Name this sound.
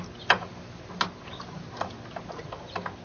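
ratchet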